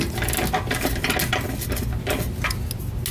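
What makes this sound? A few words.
wrench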